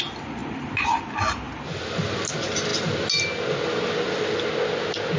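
Stainless-steel serving utensils: a spoon clinking and scraping against steel bowls and plates as food is served, a handful of light clinks, the sharpest about three seconds in, over a faint steady hum.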